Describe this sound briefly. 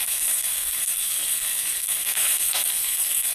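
Finely chopped ginger and garlic sizzling in hot oil in a clay kadai, a steady frying hiss with scattered small crackles.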